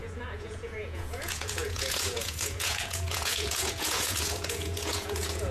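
Plastic cello wrapper of a 2020 Panini Prizm football card pack being torn open and crinkled by hand. It starts quietly, then from about a second in there is a dense run of crackles.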